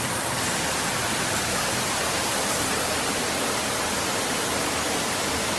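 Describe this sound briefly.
Steady rush of stream water.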